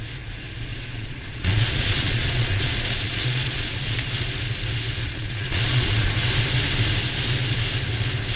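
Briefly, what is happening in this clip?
Dual-sport motorcycle running at speed on a gravel road: a steady low engine hum with a hiss of wind and tyre noise above it. The hiss switches abruptly louder and quieter several times.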